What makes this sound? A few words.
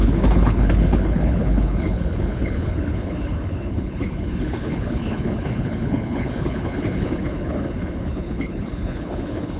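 train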